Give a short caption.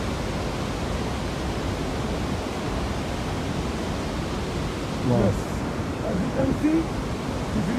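Steady rush of Fourteen Falls, a wide waterfall of many streams on the Athi River.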